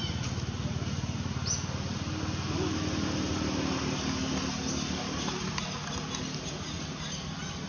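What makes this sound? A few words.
engine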